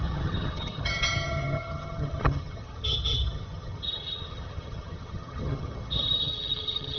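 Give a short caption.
Motorcycle ride in traffic: a steady low rumble of engine and wind.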